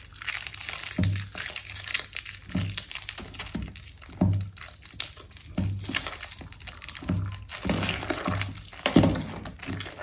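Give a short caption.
Soaked, mushy Palmolive soap bars being squeezed and crumbled by hand in a tub of soapy water, making wet squishing and crunching sounds.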